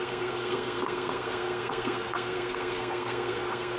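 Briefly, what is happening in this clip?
Steady hum with a few constant tones from a portable cooktop heating a pot of boiling water. Scattered sharp clicks of a knife slicing vegetables against the countertop come in small clusters.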